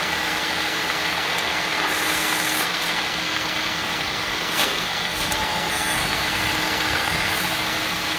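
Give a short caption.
John Deere 2038R compact tractor's diesel engine running steadily under backhoe work, with a few brief knocks as the bucket digs muck and lily pads.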